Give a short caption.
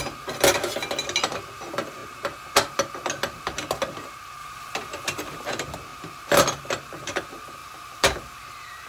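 Irregular metallic clicking, rattling and knocking as a kitchen part that has not seated properly is worked and pushed back into place, in clusters with short pauses, over a steady high hum.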